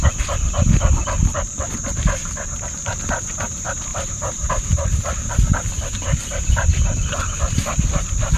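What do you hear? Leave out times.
Dog running along a trail, heard from a camera mounted on its harness.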